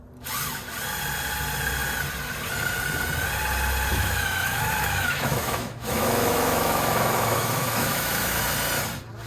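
Power drill with a 5/32-inch bit drilling a pilot hole through the overlapping corrugated steel fence panels: the drill runs for about five seconds, stops briefly, then runs again for about three seconds.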